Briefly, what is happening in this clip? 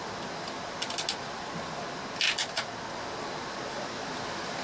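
Sharp plastic clicks as a Fiat Albea engine ECU wiring-harness connector is pried apart with a small screwdriver.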